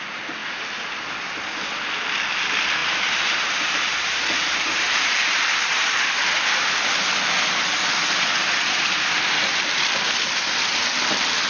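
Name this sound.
ambient noise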